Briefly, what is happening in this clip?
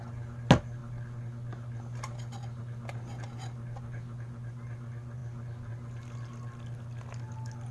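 A metal spoon clinking and scraping against a ceramic bowl and a plastic funnel as a liquid mixture is poured and scraped out into a plastic bottle.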